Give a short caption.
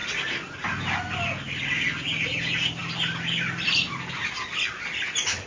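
Budgerigars chattering: a continuous stream of warbling, chirps and squawks, over a low hum.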